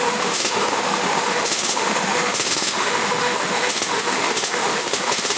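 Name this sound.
tiller engine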